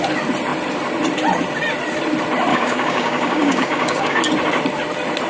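A steady mechanical hum with faint voices underneath and a few sharp clicks.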